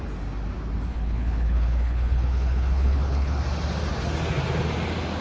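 Heavy truck with a bulk tanker trailer driving past close by. A deep engine rumble swells from about a second in and is loudest through the middle. Tyre and road noise rise toward the end as it comes alongside, over steady street traffic.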